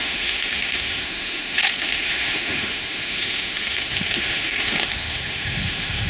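African elephants grazing at close range, tearing and snapping grass with their trunks: soft rustling with a few sharp crackling snaps, two pairs about one and a half and four and a half seconds in. A faint high chirp repeats in the background.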